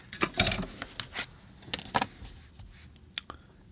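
Handling noise from plastic rulers: a few sharp clicks and knocks as one ruler is put down and a smaller one is picked up and laid against the paper, the loudest knocks about half a second in.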